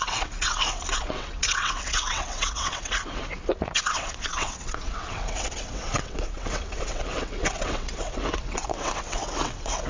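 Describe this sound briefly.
Close-miked crunching and chewing of a mouthful of shaved ice: continuous crackling bites.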